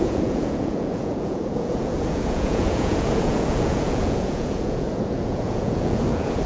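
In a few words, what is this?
wind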